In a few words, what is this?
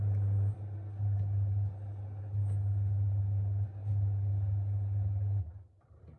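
washing machine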